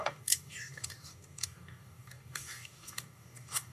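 Kapton (polyimide) tape being cut and handled: a few sharp, faint clicks and snips, with a short crinkly rustle a little after the middle.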